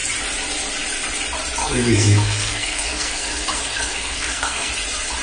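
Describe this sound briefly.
Water running steadily from an instant electric water-heater tap and splashing onto a tiled floor and into a plastic bucket.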